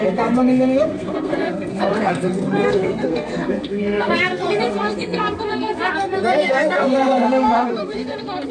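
Several people talking at once, a steady overlapping chatter of voices.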